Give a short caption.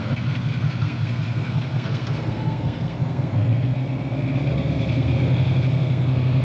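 A 1981 Chevrolet Camaro's engine running steadily as the car drives.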